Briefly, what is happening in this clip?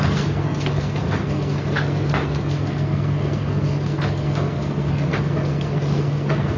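Indesit IDC8T3 condenser tumble dryer running: a steady motor hum with scattered light knocks and clicks at irregular moments throughout.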